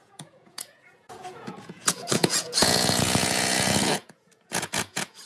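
Cordless impact driver driving a long screw into pine, hammering hard for about a second and a half near the middle, then stopping abruptly. Short clicks and taps come before it.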